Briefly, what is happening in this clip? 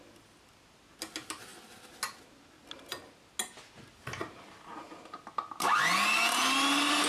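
A few light clicks of a spoon scooping sugar from a cup.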